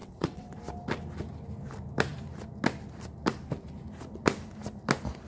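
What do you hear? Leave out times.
Tarot deck being shuffled by hand.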